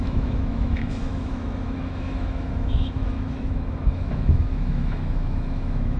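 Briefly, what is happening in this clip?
Diesel engines of an excavator and a dump truck running steadily with a deep rumble as the excavator loads the truck.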